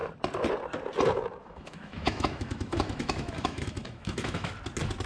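Paintball markers firing in quick, uneven pops. Indistinct voices can be heard in the first second.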